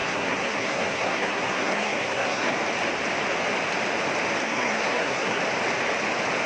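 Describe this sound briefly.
Steady rain falling on leaves and wet ground: an even, unbroken hiss.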